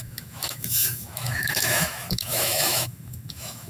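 Handling noise as a book and its packaging are moved about: short rustles and scrapes with a few sharp clicks and taps.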